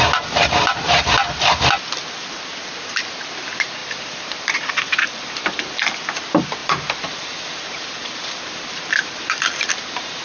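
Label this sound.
stirring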